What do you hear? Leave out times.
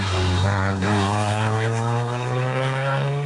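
Rally car engine accelerating hard.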